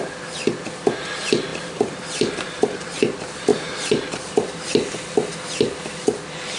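Hand vacuum pump on a PrintDry filament container lid being pumped to draw a vacuum. Each stroke gives a sharp plastic click with a short hiss of air, about two clicks a second in an even rhythm.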